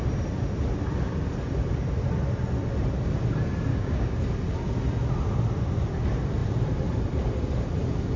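Hitachi Class 800 Azuma bi-mode multiple unit moving past along the platform road, a steady low rumble.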